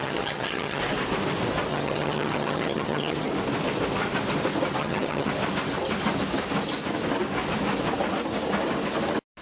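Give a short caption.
Steam locomotive No. 1 of the Furka steam railway heard from its own cab: a loud, steady clatter of the running locomotive, with the firebox door open.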